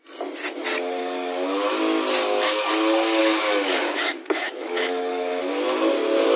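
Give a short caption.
A few light clicks and knocks.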